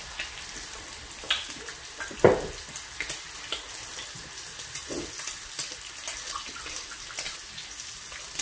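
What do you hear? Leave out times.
Meat sizzling on an electric tabletop grill plate.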